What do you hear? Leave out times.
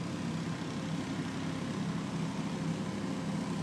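Hurricane 314 stand-on leaf blower running steadily.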